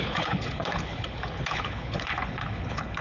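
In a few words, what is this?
clicks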